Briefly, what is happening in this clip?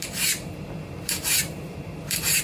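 Kitchen knife slicing a peeled nendran banana into rounds on a stainless steel cutting board.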